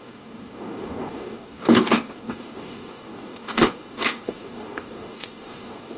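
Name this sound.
label printer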